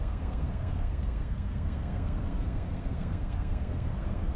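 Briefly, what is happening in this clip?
Steady rumble of a Volvo B9R multi-axle coach on the move, engine and road noise heard from inside the cabin.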